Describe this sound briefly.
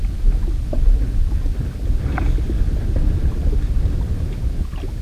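Wind rumbling on the microphone and small waves lapping against the hull of an anchored Yamaha WaveRunner jet ski. A few light knocks come through.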